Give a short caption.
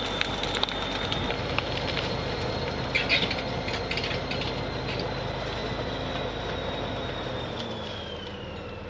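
Caterpillar crawler bulldozer working through brush: its diesel engine runs steadily under a high, steady whine, with scattered sharp cracks and clanks from the tracks and snapping branches.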